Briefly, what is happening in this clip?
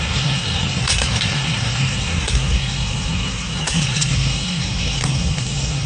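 A whip cracked from horseback.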